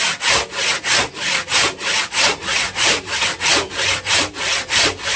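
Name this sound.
hand saw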